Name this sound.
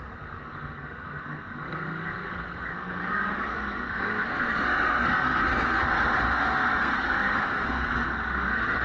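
snowmobile engine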